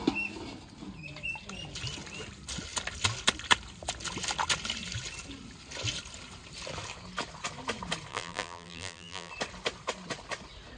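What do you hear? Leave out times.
Water splashing and sloshing as greens are swished by hand in a metal basin.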